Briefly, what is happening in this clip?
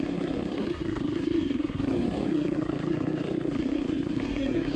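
Enduro dirt bike engine ridden hard, its pitch rising and falling steadily with the throttle.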